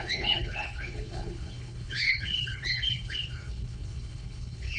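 A bird chirping in three short bursts of quick, high notes that slide up and down, over a steady low hum.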